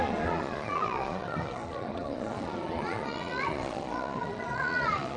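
A crowd of children chattering at once, many high voices overlapping and echoing in a large hall.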